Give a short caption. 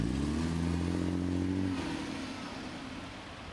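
Street traffic: car engines passing and pulling away, rising in pitch as they accelerate.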